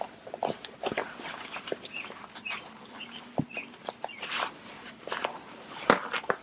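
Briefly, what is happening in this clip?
Fabric rustling and scuffing in quick, irregular handling noises as a sewn panel is worked right side out through its turning gap.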